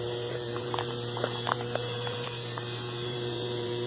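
Steady electrical mains hum with a few faint, scattered clicks.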